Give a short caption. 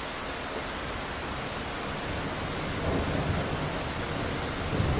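Steady rain falling.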